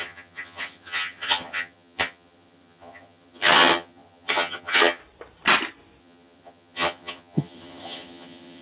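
A cassette is handled in its plastic case and loaded into a Sharp GF-8484 boombox's tape deck: a string of plastic clicks and clatters, the loudest in the middle. A low clunk near the end as a deck key goes down, then a faint steady tape hiss as playback starts.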